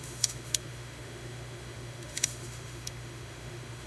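A few faint, short clicks of a 1950s Gilmark Atomic Moon Rocket hard plastic toy being handled in the fingers, over a steady low hum.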